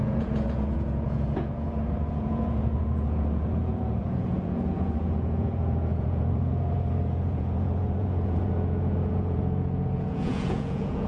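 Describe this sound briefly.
Heuliez GX 317 city bus's Iveco Cursor diesel engine and ZF automatic gearbox heard from inside the cabin while under way: a steady engine rumble with a whine that rises as the bus gathers speed.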